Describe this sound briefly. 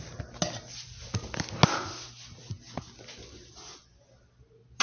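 Clunks and knocks from a hydraulic elevator's swing door and from someone moving out of the car.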